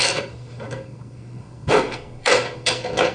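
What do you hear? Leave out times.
Socket ratchet clicking as the bolts securing the snowblower's auger bearing holders are tightened: three runs of quick clicks with short pauses between them.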